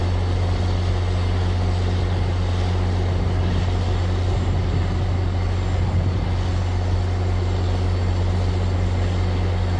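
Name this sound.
diesel locomotive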